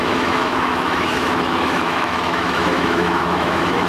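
Black Hawk helicopter hovering low over water: steady, loud rotor and turbine noise, with the even throb of the blades over a broad rush.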